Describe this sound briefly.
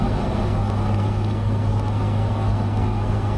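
Cessna 182's piston engine and propeller droning steadily in flight on the landing approach, a constant low hum with no break.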